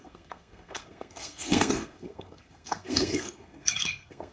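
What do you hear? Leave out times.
Close-miked eating: a metal spoon clinking and scraping against the bowl and plates at irregular intervals, mixed with chewing and slurping as whole boiled eggs and noodle soup are eaten.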